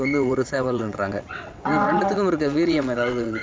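Kadaknath chickens calling in their pen: a run of short calls, then one long drawn call from about one and a half seconds in.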